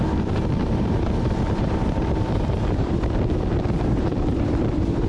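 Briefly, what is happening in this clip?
Bass boat's outboard motor running at cruising speed, its steady drone half buried under heavy wind buffeting the microphone and water rushing past the hull.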